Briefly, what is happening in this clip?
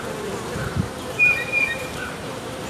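Honey bees buzzing steadily around an open nuc hive as a frame of bees is lifted out.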